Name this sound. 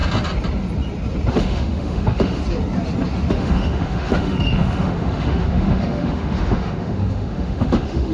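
train coaches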